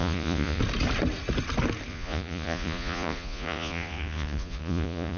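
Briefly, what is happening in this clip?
Mountain bike clattering over a rocky trail: irregular knocks and rattles from the tyres on rock, the chain and the frame.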